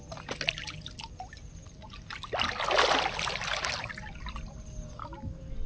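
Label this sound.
dripping water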